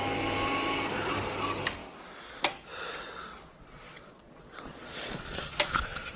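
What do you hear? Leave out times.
Carousel slide projector's fan motor humming steadily.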